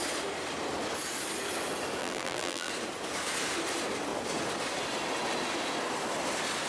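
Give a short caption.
A train's railroad cars rolling steadily past.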